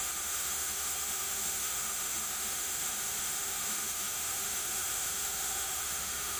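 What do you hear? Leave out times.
Sawmill band saw running and ripping durian wood planks, a steady machine hum with a higher cutting hiss.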